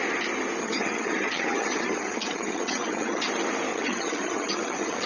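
Hoe blade chopping into hillside soil to dig cassava planting holes: short thuds about twice a second, over a steady background hiss.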